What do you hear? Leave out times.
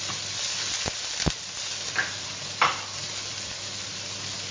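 Vegetables sizzling in hot oil in a wok while being stir-fried with a metal ladle: a steady sizzle broken by irregular sharp clinks and scrapes of the ladle against the wok.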